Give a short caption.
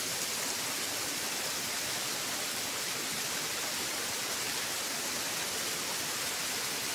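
Waterfall and rapids of brown, swollen river water rushing in a steady roar of noise.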